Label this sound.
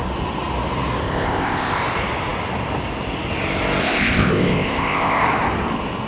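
traffic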